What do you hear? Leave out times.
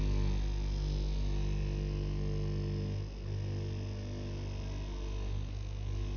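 Electric straight-knife cloth cutting machine running with a steady hum as its vertical blade cuts through a stack of denim layers.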